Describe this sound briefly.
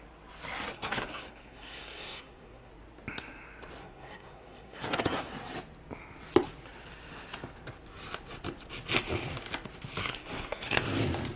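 A knife blade slitting the packing tape along a cardboard shipping box, with irregular scraping and rubbing of blade and hands on the cardboard and a few sharp clicks.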